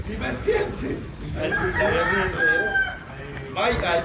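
A rooster crowing once, about a second and a half long, ending on a held note.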